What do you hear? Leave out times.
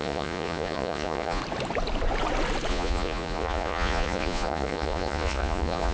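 Spa whirlpool jets bubbling and churning the water.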